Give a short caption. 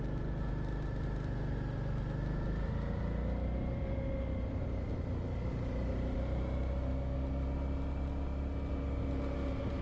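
Suzuki V-Strom 650's V-twin engine pulling through a series of bends, its pitch rising and falling again and again as the rider opens and closes the throttle.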